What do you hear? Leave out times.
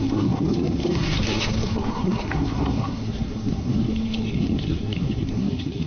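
Underwater ambience: a steady low rumbling water noise.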